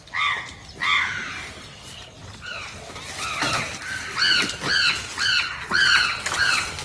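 Crows cawing: about a dozen short, hoarse caws, spaced out at first and coming faster in the second half.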